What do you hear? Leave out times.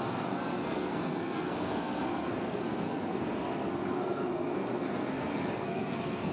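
Heavy trucks passing close by.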